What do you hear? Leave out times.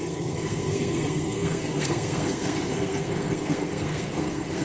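Candy front-loading washing machine running its rinse: a steady low hum with a rush of water through it.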